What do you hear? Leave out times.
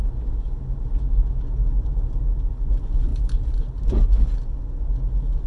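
Low road rumble inside the cabin of a moving 2009 Subaru Forester, with short clunks and rattles coming through several times, scattered irregularly. These clunks fit the knocking of a worn front sway bar bushing.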